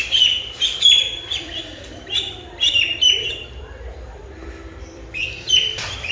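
Ducklings peeping: rapid short high calls, each dropping a little in pitch. They pause for a couple of seconds midway and start again near the end.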